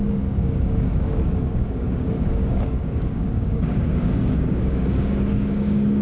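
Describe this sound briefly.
A car being driven, heard from inside: a steady low rumble of engine and tyres on the road, with a steady engine drone.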